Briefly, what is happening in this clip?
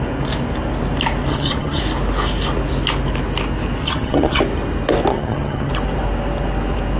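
A person chewing a mouthful of rice and buffalo curry eaten by hand: soft chewing with scattered short smacks and clicks.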